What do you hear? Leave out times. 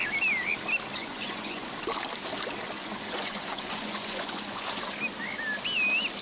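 Shallow rocky stream running steadily.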